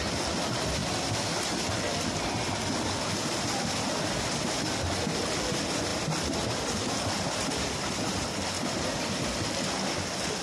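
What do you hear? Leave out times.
A swimmer sprinting in a pool, arm strokes and kicks splashing over a steady rushing hiss of water.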